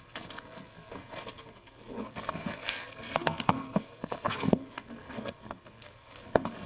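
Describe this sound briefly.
Cat gnawing and clawing at corrugated cardboard from inside a box, the cardboard crackling and tearing in quick, irregular bites.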